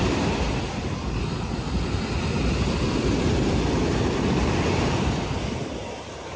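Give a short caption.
Pacific Ocean surf breaking and washing up on a sandy beach, a continuous rush that eases briefly a few times between waves.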